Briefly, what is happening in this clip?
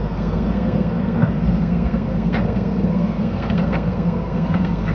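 Diesel engine of a JCB backhoe loader running steadily while digging into a hillside.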